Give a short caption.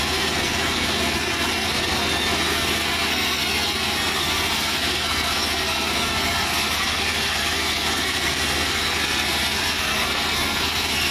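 Large 36-inch sawmill band saw running steadily while sengon timber is cut into beams: an even mechanical hum and blade noise with no breaks or changes.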